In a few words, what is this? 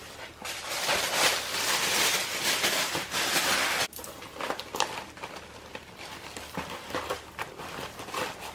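plastic bag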